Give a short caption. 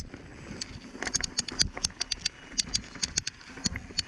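Bicycle riding over rough ground: rapid, irregular clicks and clatter from the bike, over steady noise.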